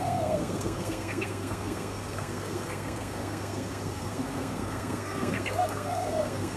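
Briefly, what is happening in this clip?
Doves cooing.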